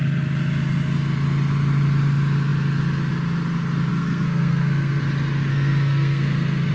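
An engine running steadily at one constant pitch, loud and close.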